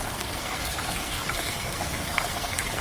Lone Wolf Trail, Ballwin, Missouri, USA - Lone Wolf Stream
Stream cascading down hill across Lone Wolf Trail in Castlewood State Park.
Missouri, United States, 13 April 2021, 19:35